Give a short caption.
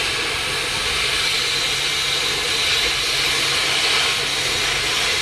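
Oxy-fuel cutting torch hissing steadily as it burns through a bolt on an old truck's front frame.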